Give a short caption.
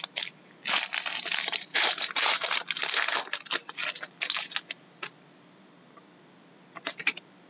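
Foil trading-card pack wrapper being torn open and crinkled by hand.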